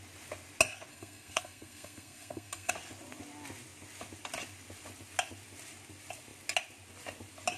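Metal spoon stirring corn kernels being sautéed in a stainless steel pot: irregular sharp clinks of the spoon against the pot, the loudest about a second in, over a faint sizzle.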